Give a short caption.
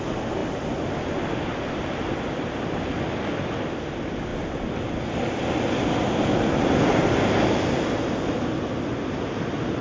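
Ocean waves breaking and washing up a sandy beach over a steady wash of surf. Two surges build and fade.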